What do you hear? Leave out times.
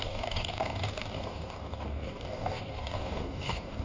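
Mountain bike rolling over a loose gravel and dirt track, with wind rushing over the microphone, tyres crunching on stones and the bike rattling in frequent clicks and knocks.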